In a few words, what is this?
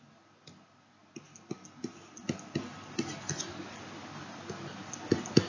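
key clicks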